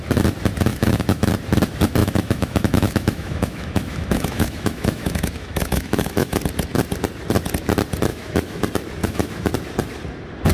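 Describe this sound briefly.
Consumer 200-gram firework cakes firing in a dense barrage.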